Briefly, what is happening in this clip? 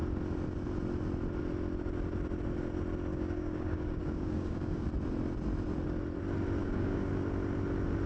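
Honda XLX 250R's single-cylinder four-stroke engine running steadily at cruising speed, heard from the handlebars over a constant rush of road noise.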